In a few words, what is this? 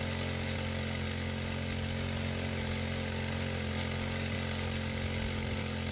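sprayer engine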